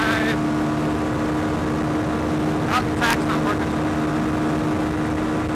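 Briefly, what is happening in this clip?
Yamaha WR supermoto's single-cylinder four-stroke engine held at high revs on a top-speed run, its note steady and unchanging, with wind rush on the helmet camera.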